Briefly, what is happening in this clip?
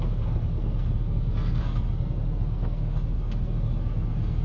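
Heavy truck loaded with acacia logs grinding slowly uphill on a muddy track: a low, steady engine drone.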